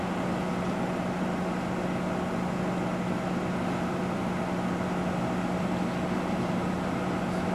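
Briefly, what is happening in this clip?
Steady low machine hum that holds one pitch and does not change.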